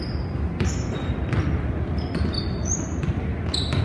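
Basketball dribbled on a hardwood gym floor, a bounce about every second, with short high squeaks of sneakers on the court between the bounces.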